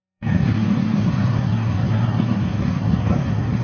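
A steady high cricket trill over a low, steady motor-vehicle engine hum, broken by a half-second of dead silence just after the start.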